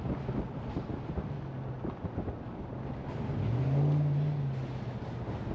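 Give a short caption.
Ram 1500 pickup truck driving on a gravel road: a steady engine drone over tyre and road noise.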